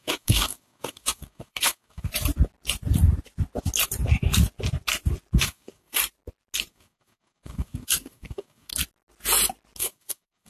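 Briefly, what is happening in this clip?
Close-up chewing and crunching of crisp fried onion pakora with rice: irregular sharp crunches and wet clicks of the mouth.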